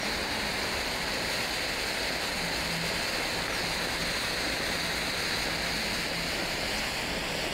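Black Cat smoke grenade burning with a steady hiss as it pours out smoke.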